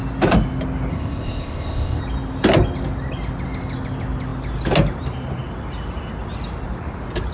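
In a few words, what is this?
car door lock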